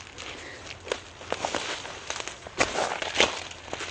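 Footsteps through dry fallen leaves and grass: irregular rustling and crackling steps.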